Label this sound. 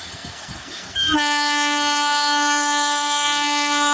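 train horn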